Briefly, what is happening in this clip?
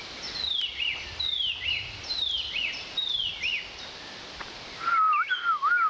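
Songbirds singing in woodland: short high whistled notes falling in pitch, repeated again and again.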